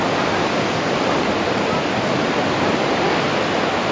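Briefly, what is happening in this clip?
Steady rushing outdoor wash of wind and small lake waves, even throughout with no distinct events.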